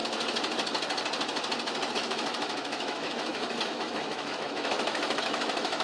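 Chaff cutter running and chopping fodder, its rotating blades making a rapid, even mechanical clatter that grows a little louder about four and a half seconds in.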